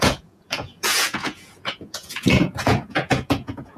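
Paper trimmer at work as paper is lined up and cut: a short scraping swish about a second in, then a run of small clicks and taps from the trimmer and the handled paper.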